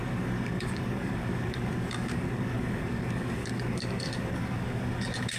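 A scatter of light clicks and taps from hands handling a small die-cast toy car and the camera, over a steady low hum; the sharpest click comes about five and a half seconds in.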